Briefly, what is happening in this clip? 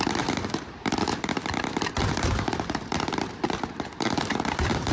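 Aerial fireworks shells bursting in rapid succession.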